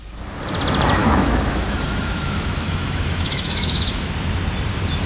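Outdoor ambience of small birds chirping, with a short rapid trill twice, over a steady background hum.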